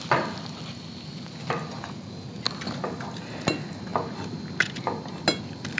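Kitchen work: a knife tapping and scraping on a wooden cutting board and utensils clinking, a dozen or so short, irregular clicks and knocks over a faint steady hiss.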